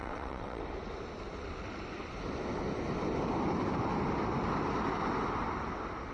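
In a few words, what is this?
sea waves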